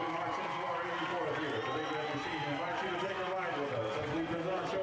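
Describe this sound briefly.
Stadium crowd chatter: many voices talking at once.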